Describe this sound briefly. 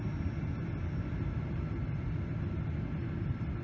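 Steady cabin noise of a Boeing 777-200 on descent, heard from a window seat over the wing: a deep drone of airflow and the Pratt & Whitney engines, with a faint steady whine above it.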